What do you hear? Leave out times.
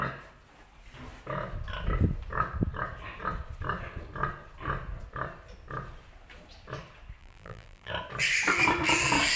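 Pig grunting in short, repeated grunts.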